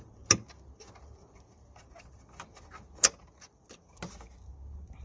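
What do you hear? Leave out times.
Pliers clicking and clacking against the metal hose clamp on an inline fuel filter's pipe as the clamp is worked loose.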